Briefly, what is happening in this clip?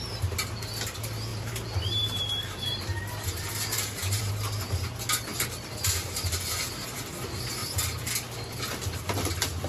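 Racing pigeons flapping their wings in short flurries as they crowd in to feed at close range, with scattered clicks of beaks pecking seed and occasional cooing.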